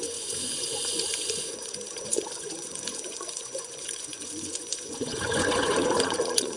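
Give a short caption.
A scuba diver breathing through a regulator.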